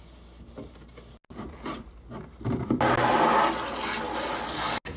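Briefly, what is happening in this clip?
A sponge scrubbing a soapy stainless-steel kitchen sink, broken by several abrupt cuts.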